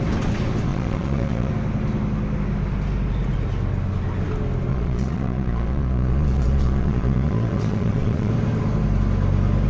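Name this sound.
bus engine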